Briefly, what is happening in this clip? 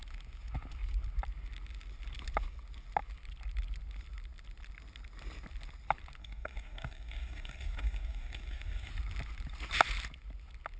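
Snowboard riding through deep powder, heard through a camera housing mounted on the board: a steady low rumble with frequent sharp ticks and knocks as snow and the board jolt against the housing.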